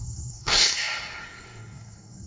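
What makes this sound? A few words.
rifle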